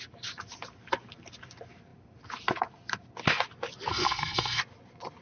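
Paper rustling and crinkling as the pages, tags and cards of a handmade junk journal are flipped and pulled out by hand, with one sharp snap a little past the middle.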